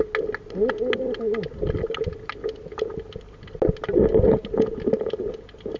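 Muffled underwater sound from a submerged camera: a wavering, voice-like hum that swells about three and a half seconds in, over many scattered sharp clicks.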